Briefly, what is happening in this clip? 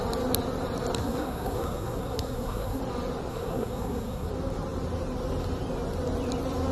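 Steady buzzing hum of insect wings.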